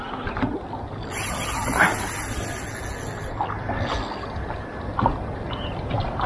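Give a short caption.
Water lapping against the hull of a small Gheenoe boat.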